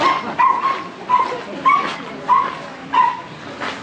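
A dog barking repeatedly in short, high yelps, evenly spaced at about three every two seconds.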